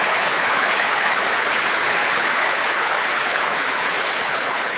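A large seated audience applauding, a dense steady clatter of many hands that eases off near the end.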